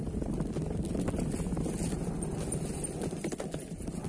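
Mountain bike rattling and clattering over a rough downhill trail: a rapid, uneven run of knocks that eases slightly near the end.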